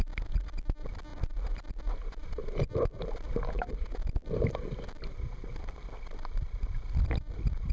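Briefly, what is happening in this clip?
River current heard with the microphone underwater: a loud low rumble with many sharp clicks and knocks, starting abruptly as the camera goes under.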